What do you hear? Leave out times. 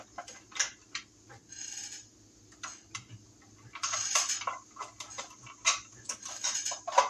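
Hands and a hand tool working a wall receptacle and its wires: irregular small clicks, scrapes and rattles of plastic and metal, a few sharper snaps among them, over a faint steady hum.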